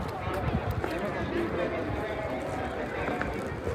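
Footsteps of someone walking on pavement, with faint voices of people around.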